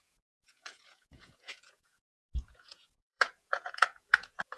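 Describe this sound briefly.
Hands handling toy RC car packaging and parts: irregular plastic clicks and taps with a few short rustles, separated by silent pauses.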